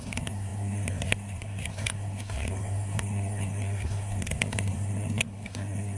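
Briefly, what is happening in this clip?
Steady low electrical hum, like mains hum.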